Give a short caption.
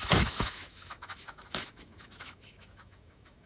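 Pages of a paper booklet being handled and turned, with soft rustles and scrapes.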